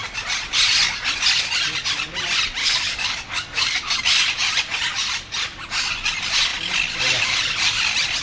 Calle Lavadero, Humanes de Madrid, Madrid, España - Grupo de Cotorras Argentinas [Myiopsitta monachus]
Grupo de cotorrillas cotorreando un rato! Pasé cerca y escuché a un grupo de aves muy escandalosas ellas... resultaron ser Cotorras Argentinas [Myiopsitta monachus]. Las grabé en su rato de charla.